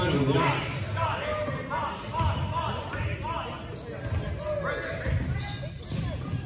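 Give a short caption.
Basketball game in a gymnasium: a basketball bouncing on the hardwood court as players dribble, with indistinct calls and chatter from players and spectators echoing in the hall.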